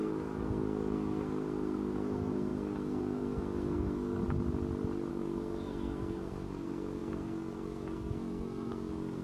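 Sentry 10V outdoor warning siren sounding a steady alert tone, its pitch held level.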